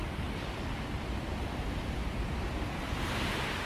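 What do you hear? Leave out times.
KTX high-speed train running through the station without stopping.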